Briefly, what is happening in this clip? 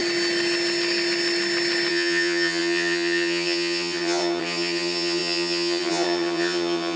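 Band saw running steadily as its fine-toothed blade cuts a curve through melamine-faced MDF, the board turned slowly on a circle jig.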